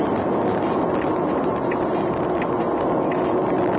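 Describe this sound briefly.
Steady cabin noise of a Suzuki Alto (HA36S) cruising at expressway speed.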